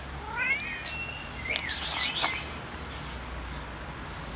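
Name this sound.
cat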